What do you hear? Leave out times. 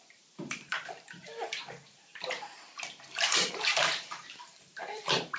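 Shallow bathwater splashing and sloshing in a tub as a baby paddles and slaps the surface with its hands; the splashes come irregularly.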